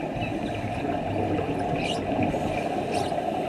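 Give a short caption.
Steady, muffled underwater noise in a diving pool, picked up by a submerged camera, with a few faint clicks.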